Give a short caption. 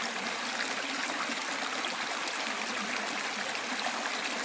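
Small waterfall: water spilling over a rock ledge and splashing onto the stones below in a steady, unbroken rush.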